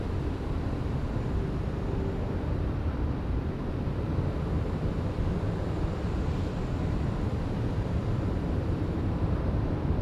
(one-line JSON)
{"title": "ratingen west - tennishalle", "description": "lüfung und schallresonanzen ein einer aufblasbaren tennishalle\nsoundmap nrw:\nsocial ambiences/ listen to the people - in & outdoor nearfield recordings", "latitude": "51.29", "longitude": "6.81", "altitude": "41", "timezone": "GMT+1"}